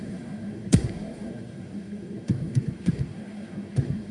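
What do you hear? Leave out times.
Computer keyboard keys clicking as a phone number is typed.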